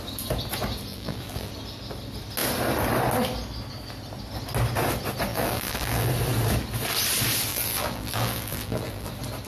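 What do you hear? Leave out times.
A cardboard monitor box being handled and shifted on a tile floor.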